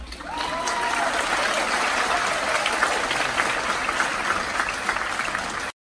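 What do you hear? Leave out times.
Auditorium audience applauding.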